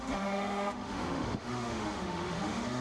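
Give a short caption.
Mazda RX-7 race car's 13B rotary engine heard from inside the cabin.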